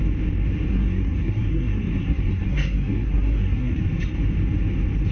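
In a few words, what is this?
airplane cabin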